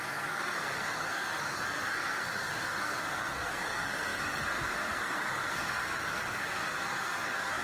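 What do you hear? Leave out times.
Hot-air blower running steadily with an even rush of air and a constant motor whine, blowing over the stringy PLA mane of a 3D-printed lion to fluff it out.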